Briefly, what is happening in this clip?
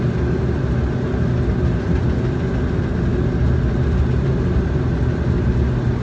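Steady drone of a Bombardier Q400's Pratt & Whitney PW150A turboprop engines and six-bladed propellers at taxi power, heard inside the cabin. It is a loud, even hum with several fixed tones and no change in pitch.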